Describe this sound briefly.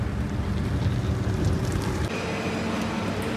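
Low, uneven outdoor rumble.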